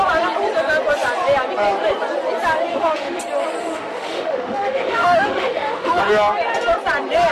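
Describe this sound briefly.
People talking continuously, several voices overlapping in chatter.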